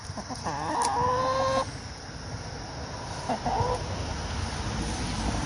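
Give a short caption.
Hens clucking and calling.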